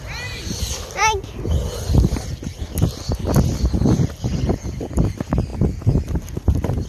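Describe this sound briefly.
Footsteps and the bumps and rustle of a handheld phone being carried while walking, an uneven run of knocks. Indistinct voices come in faintly.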